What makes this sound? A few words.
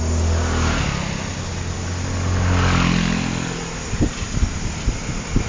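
vehicle engine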